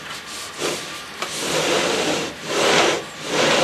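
Timing belt pulled by hand over its pulleys, turning the lead screws of a DIY CO2 laser cutter's Z-axis bed: a rubbing, grinding sound in several strokes, each half a second to a second long.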